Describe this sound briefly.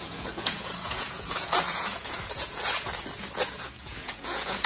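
Inflated latex twisting balloons (160s) rubbing, creaking and squeaking as they are pinched and twisted into chain links, with many short irregular clicks and rubs.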